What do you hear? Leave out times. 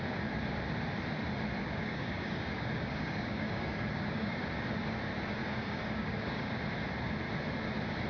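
Steady mechanical hum and rushing noise, even in level, with a low hum and fainter higher whines running under it.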